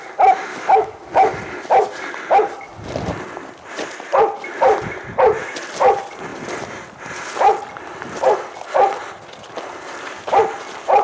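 Hunting dog barking in quick runs of a few barks, about two a second, with short pauses between runs.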